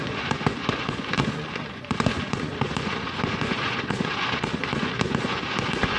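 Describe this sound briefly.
Fireworks display: aerial shells bursting in quick succession, a near-continuous run of bangs and crackles.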